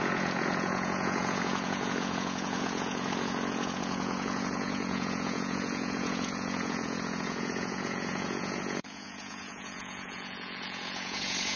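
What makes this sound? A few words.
string trimmer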